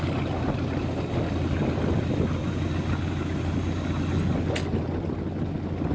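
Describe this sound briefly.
Chrysler jet boat's inboard engine idling steadily at the dock, its jet drive churning water at the stern.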